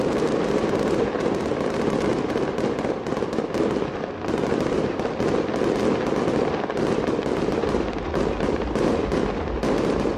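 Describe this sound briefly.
Fireworks display: a dense, continuous barrage of bangs and shell bursts. The noise dips briefly several times before a new loud volley starts sharply.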